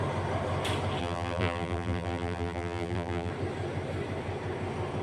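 Diesel-hauled passenger train carriages rolling slowly on the track, with a steady low rumble. A short sharp metallic click comes about a second in and a weaker one shortly after.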